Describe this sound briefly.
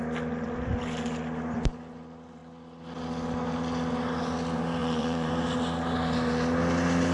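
Outboard jet motor driving an inflatable boat at speed, its pitch rising and falling with throttle and load.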